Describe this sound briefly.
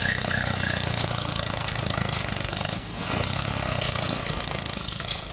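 Mini tractor's engine running steadily.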